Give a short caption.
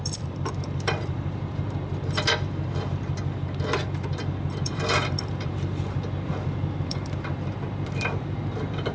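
A steel chain clinking and rattling in irregular knocks as it is handled and hooked onto a pickup's receiver hitch. Under it runs a steady low engine idle, likely the Nissan Titan's 5.6-litre V8.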